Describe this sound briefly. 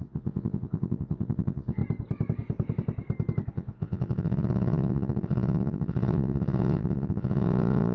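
A modified 110 cc single-cylinder four-stroke quad engine.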